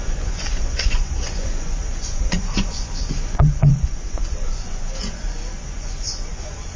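Two sharp knocks close together a little under three and a half seconds in: a spirit level being set down on a wooden board laid across the rim of a plastic water tank. Insects chirr steadily and faintly in the background.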